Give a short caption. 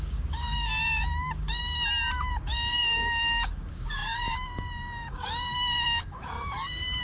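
Several hungry stray kittens meowing over and over at a person's feet, begging for food, their high calls following one another almost without a break. A steady low rumble lies beneath.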